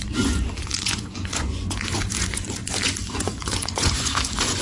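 Gold foil chocolate-bar wrapper crinkling and crackling in irregular bursts as fingers unfold and peel it open.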